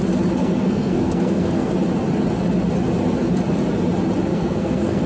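A steady, loud mechanical drone with a low hum that does not change, like a running shop machine such as a fan or compressor.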